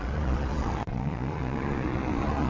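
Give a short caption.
Road traffic noise.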